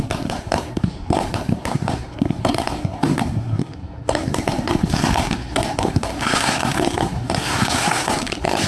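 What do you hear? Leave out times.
Fireworks display: a rapid, continuous run of bangs and crackling bursts.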